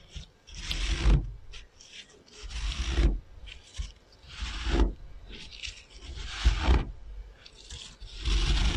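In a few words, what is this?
frost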